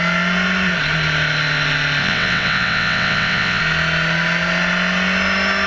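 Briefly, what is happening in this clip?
Motorcycle engine heard from an onboard camera, its pitch rising and falling with the throttle through a string of bends.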